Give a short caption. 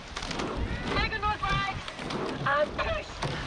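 Repeated shouting voices urging the crew on, over wind buffeting the microphone.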